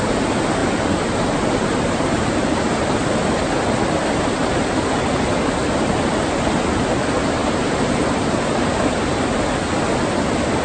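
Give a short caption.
River rapids rushing steadily over rocks, an unbroken roar of whitewater.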